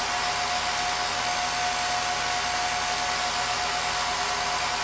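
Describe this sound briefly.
Film projector running with a steady mechanical whirr. A high steady hum over it fades out and comes back a few times.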